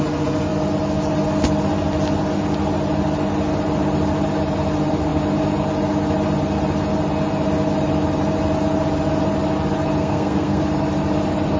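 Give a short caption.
Bosch WAT28490NL washing machine spinning its drum on a spin-only cycle: a steady motor hum and drum whir that slowly grows louder.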